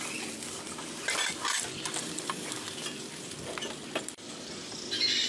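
Fat sizzling on a pig's head roasting on a wire grill over glowing charcoal, with small crackles throughout and two loud sharp cracks about one and a half seconds in. A brief louder burst of hiss comes near the end.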